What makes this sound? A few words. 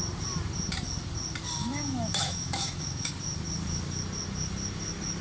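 cricket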